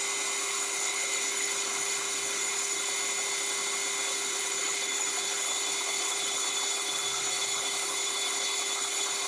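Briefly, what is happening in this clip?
Hafco AL320G metal lathe running steadily while turning down a round bar under carriage power feed: an even machine whine made of several held tones.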